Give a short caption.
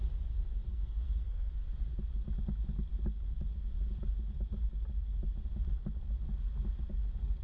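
Weight-shift microlight trike's rear-mounted engine and pusher propeller running steadily as the trike taxis, with heavy low rumble from wind and vibration on the wing-mounted camera's microphone.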